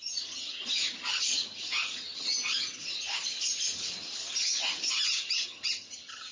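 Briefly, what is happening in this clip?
Small parrots calling.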